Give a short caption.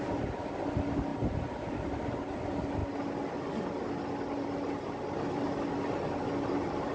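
Metal lathe running while a twist drill bores into a metal workpiece: a steady motor and gear hum over a noise haze, changing abruptly several times.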